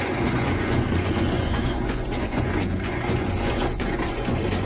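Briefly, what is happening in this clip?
Drill press motor running steadily while its bit bores holes into a wooden rifle stock.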